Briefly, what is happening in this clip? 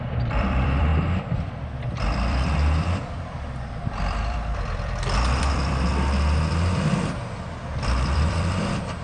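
John Deere 8200 tractor's six-cylinder diesel engine running hard under heavy load as it pulls to tear a tree stump's roots out of the ground.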